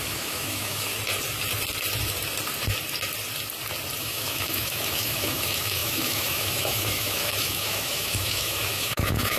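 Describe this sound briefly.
Sliced onions and whole spices sizzling steadily as they fry in oil in an aluminium pot, the onion sauté for a curry base.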